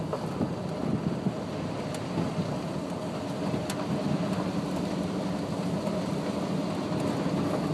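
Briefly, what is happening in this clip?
Pickup truck driving along a forest road, heard from the open bed: a steady low engine hum and tyre noise with light crackling, free of wind buffeting.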